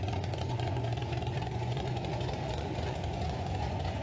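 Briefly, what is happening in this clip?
Drag-racing square-body pickup's engine held at high rpm through a burnout.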